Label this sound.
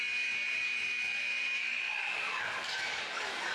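buzzer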